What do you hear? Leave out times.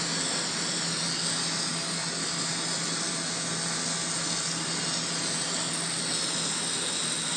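Make-up airbrush spraying: a steady hiss of air, with a low motor hum underneath.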